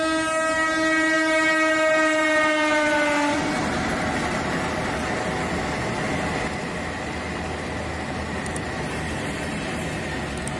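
A locomotive-hauled passenger train passes at speed. The locomotive's horn sounds one long blast whose pitch sags slightly as it goes by, cutting off about three and a half seconds in. Then comes the loud, steady rush and rumble of the coaches.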